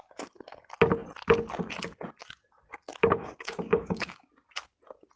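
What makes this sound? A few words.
chewing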